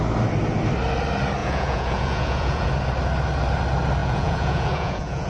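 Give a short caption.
Standard DI 460 tractor's diesel engine running steadily under load while driving a super seeder through cotton stalks in first medium gear.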